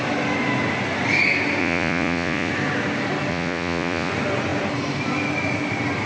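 Steady rushing hum of the electric air blower that keeps an inflatable bouncy obstacle course and slide inflated, with a low motor drone and no change in level.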